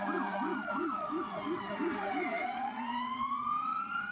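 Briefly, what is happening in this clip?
Sirens of several Polish volunteer fire brigade fire engines sounding at once, overlapping slow rising-and-falling wails.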